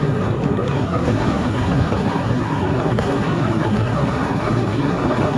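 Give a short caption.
Wind rushing over the camera microphone as a road bicycle rolls along, with a faint steady whine.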